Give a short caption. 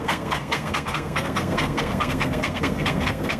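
Steam traction engines chuffing as they drive past, a quick, even train of exhaust beats with steam hiss.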